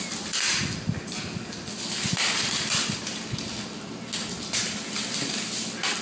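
Scattered taps and scuffs of a cat's booted paws on a tile floor, about half a dozen at uneven intervals, the loudest a little after the start.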